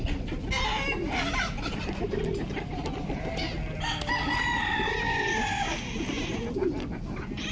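Chickens clucking, with a rooster crowing in one long, steady call from about four to six seconds in.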